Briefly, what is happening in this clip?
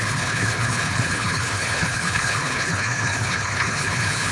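Water running steadily from a sink faucet and pouring over a puppy as it is washed under the tap.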